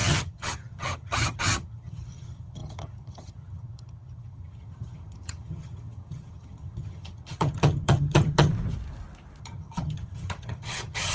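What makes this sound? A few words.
cordless drill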